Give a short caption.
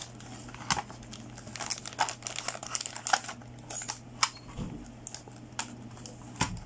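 Plastic packaging being handled.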